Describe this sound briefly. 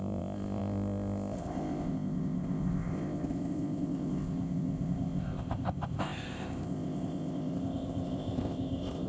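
Sport motorcycle engine running while riding at about 50 km/h, its pitch dipping and climbing several times with the throttle, over steady road and wind rumble.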